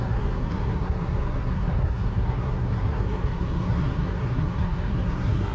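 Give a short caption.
Steady city road-traffic noise with a low rumble, from the expressway and streets below the elevated Skytrain line.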